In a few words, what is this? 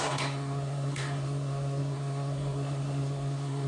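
machinery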